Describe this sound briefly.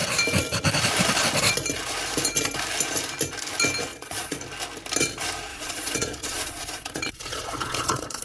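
Ice cubes clattering and clinking into a tall drinking glass as they are shaken out of a plastic ice tray, with short glassy rings among the knocks. After a brief quiet gap, liquid is poured over the ice in the glass.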